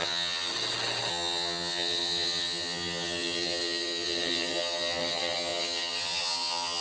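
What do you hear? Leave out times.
Model train locomotive running: a small electric motor and gearing whining steadily, over a low hum.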